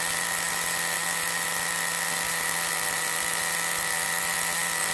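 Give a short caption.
A Forza nitro RC buggy's small glow-fuel engine, first start after about a year in storage.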